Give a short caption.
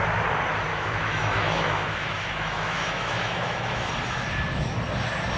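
A DHC-6-300 Twin Otter's twin PT6A turboprop engines and propellers running, with a steady low propeller drone under a broad rush and a faint high whine that falls slightly in pitch.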